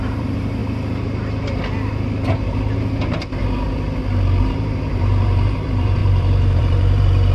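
JCB 3DX backhoe loader's diesel engine running as the backhoe hydraulics work, its low hum growing louder and steadier from about six seconds in as the arm takes the machine's weight. A few sharp knocks sound around two and a half to three and a half seconds in.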